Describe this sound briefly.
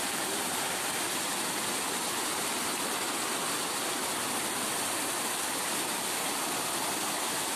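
Arching water jets of a bridge fountain splashing down, a steady rush of water that grows slowly louder.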